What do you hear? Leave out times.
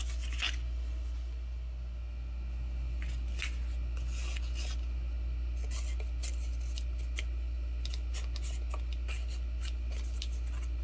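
A sheet of paper being folded and creased by hand: scattered sharp creasing clicks and short crinkles over a steady low hum.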